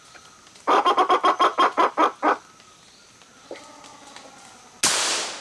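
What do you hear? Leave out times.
Grey peacock-pheasant calling.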